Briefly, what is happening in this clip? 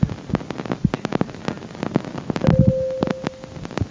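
Irregular sharp clicks and knocks.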